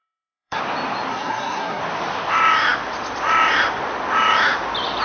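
After a silent first moment, steady outdoor background noise sets in and a crow caws four times, about a second apart.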